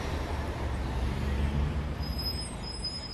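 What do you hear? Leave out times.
Steady low rumble of background noise.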